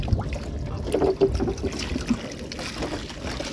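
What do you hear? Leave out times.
Water dripping and splashing around a small boat as a fishing net is hauled in from floodwater, with scattered knocks against the boat and a low wind rumble on the microphone.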